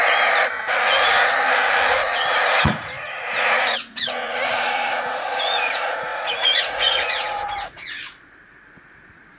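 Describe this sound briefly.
A clutch of white Indian ringneck parrot chicks calling together: a harsh, hissing chorus in long stretches with brief breaks.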